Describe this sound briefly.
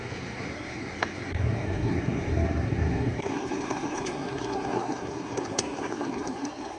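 Hot water poured from an electric kettle into a pot, a steady splashing fill.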